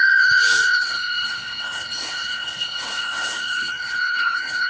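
A child's long, high-pitched squeal held on one steady note, growing slowly quieter, cutting off near the end.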